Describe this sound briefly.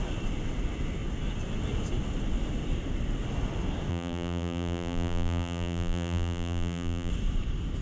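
Wind rushing over an action camera's microphone in paragliding flight: a loud, steady rumble.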